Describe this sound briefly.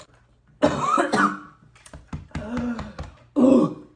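A man coughing and clearing his throat in several loud separate bursts, a reaction to the burn of eating ghost pepper chips.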